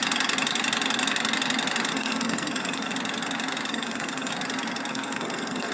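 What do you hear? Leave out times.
Wind-up mechanical kitchen timer.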